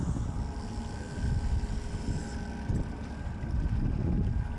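Wind buffeting the microphone in uneven gusts, over the faint steady hum of a boat's outboard motor running. A single sharp knock about three seconds in.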